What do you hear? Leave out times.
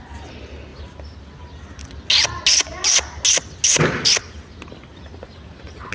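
Boerboel puppies yipping during rough play.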